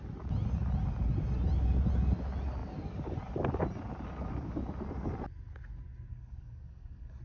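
Wind buffeting the microphone with a low rumble on the open deck of a car ferry, loudest a second or two in. About five seconds in it cuts off suddenly to a quieter, steady low hum heard from inside a car.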